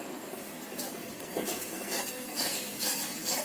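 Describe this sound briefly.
Metal spatula stirring and scraping gram flour frying in ghee in a metal kadai: irregular scrapes and clinks against the pan, with the ghee sizzling underneath.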